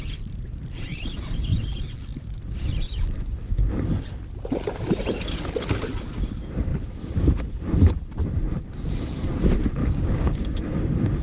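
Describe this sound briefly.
Wind buffeting the microphone over water noise on a bass boat.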